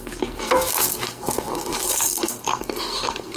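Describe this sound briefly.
Close-miked eating of croffles (crispy, chewy waffle-pressed croissants with cream and chocolate syrup): a steady run of crunching, chewing and wet mouth clicks.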